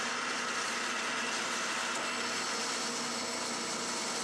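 Clausing lathe running at 600 RPM while a parting tool under power feed cuts off 3/4-inch brass bar: a loud, steady machine sound with a constant hum.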